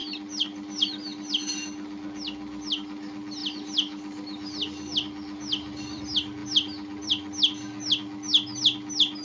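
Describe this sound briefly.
Baby chicks peeping.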